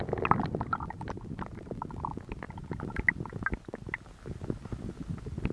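Muffled underwater sound of a stream running over a gravel bed, picked up by a submerged camera: a low rumble of flowing water with scattered small clicks and a brief gurgling near the start.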